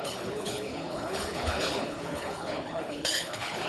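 Cutlery clinking against a dish as salad is scooped up, with a sharper clink near the end, over the murmur of a busy dining room.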